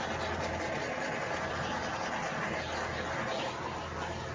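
Small handheld torch flame hissing steadily as it is swept over freshly poured resin to pop the surface bubbles.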